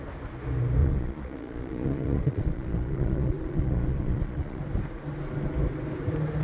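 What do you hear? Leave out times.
Ford Mustang Shelby GT500's supercharged 5.2-litre V8 running while the car is driven, with road and tyre noise in the cabin.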